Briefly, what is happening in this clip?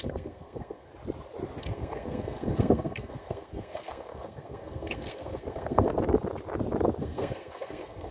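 Wind buffeting the microphone in a low rumble, over the rustling and knocking of a fishing net being hauled by hand over the side of a small boat, with a few louder handling bursts.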